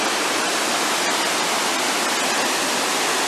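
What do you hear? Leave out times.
Steady rush of a stream cascading over sloping rock slabs below a waterfall.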